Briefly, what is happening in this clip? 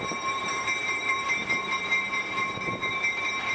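Steel wheels of the passenger train squealing against the rails: a steady, high squeal of several held tones over the rumble and clatter of the rolling cars.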